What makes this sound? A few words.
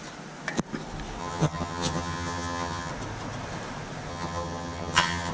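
brake pads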